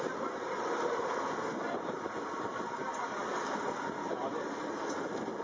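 A boat engine running steadily at idle, with faint voices of people moving along the deck.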